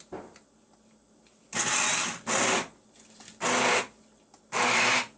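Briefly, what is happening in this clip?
Electric immersion hand blender pureeing cooked pinto beans in their cooking liquid inside a plastic container.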